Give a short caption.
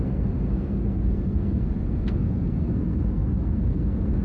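Inside the cabin of an Airbus A319 airliner on its descent to land: a steady rush of engine and airflow noise with a low engine hum.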